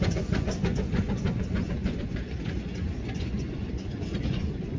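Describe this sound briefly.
Narrow-gauge train of coaches and wagons rolling past, its wheels clicking regularly over the rail joints over a low rumble. The clicks thin out and the sound eases as the rear of the train goes by.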